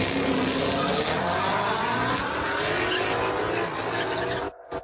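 A Ford Mustang doing a smoky burnout launch: the engine revs hard with its pitch climbing steadily over a dense roar of spinning, squealing rear tyres. The sound cuts off sharply near the end.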